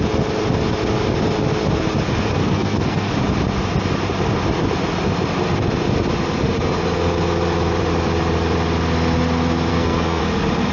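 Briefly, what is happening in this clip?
Motorcycle engine running at road speed under the rush of riding noise, its note drifting slowly up and down with the throttle.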